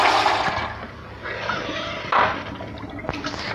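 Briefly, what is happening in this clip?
Kohler Anglesey toilet flushing.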